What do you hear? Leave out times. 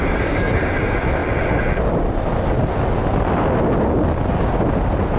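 Large adventure motorcycle running at speed across a dry lake bed, its engine and tyre noise mixed with heavy wind rush buffeting the helmet microphone.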